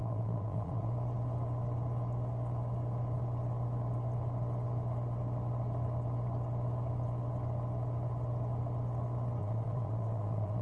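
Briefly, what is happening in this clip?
Aquarium filter running: a steady low hum with a constant wash of pouring, bubbling water.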